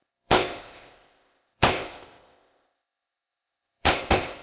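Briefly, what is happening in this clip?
Anderson AM-15 semi-automatic rifle in 5.56 NATO, 16-inch barrel with birdcage flash hider, firing fifteen shots.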